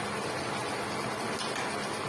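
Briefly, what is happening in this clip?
Gravy simmering in a cooking pot, a steady bubbling hiss.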